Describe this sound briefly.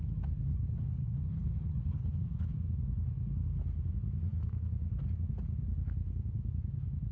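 Polaris RZR Turbo S side-by-side's engine idling steadily, with scattered light clicks and crunches of footsteps on dirt and loose rock.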